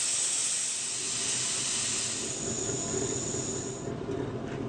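Air rushing out of a truck tire's valve stem with the valve core pulled, a loud steady hiss that fades about four seconds in as the tire goes flat. The engine idles underneath, warming up.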